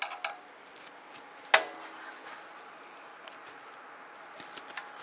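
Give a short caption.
Metal clicks and clinks of a brake spring tool working a steel return spring onto parking brake shoes, a dozen or so scattered taps, some ringing briefly.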